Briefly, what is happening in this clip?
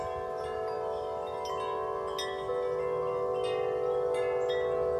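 Large tuned tubular wind chimes (Corinthian Bells and Bells of Vienna) ringing in the breeze. The tubes are struck again and again, and their tones overlap into continuous layered ringing over a deep tone that holds steady throughout.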